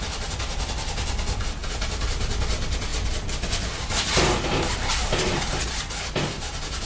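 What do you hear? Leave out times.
Paintbrush scrubbing and stroking oil paint onto a stretched canvas, a steady rubbing hiss with a few sharper, louder sounds.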